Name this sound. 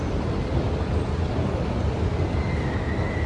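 escalator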